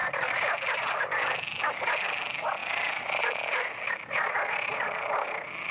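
A chorus of many male frogs croaking at once, their calls overlapping densely without a break: breeding-season calls made to attract females.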